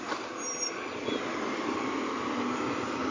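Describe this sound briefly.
Garbage truck's diesel engine running as it drives along a street.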